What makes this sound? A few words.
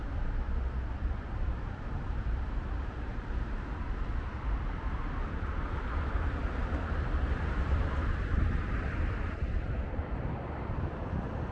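road traffic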